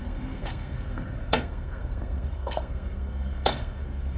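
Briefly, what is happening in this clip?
Metal spoon clinking against a ceramic bowl at irregular intervals while tossing a pork salad.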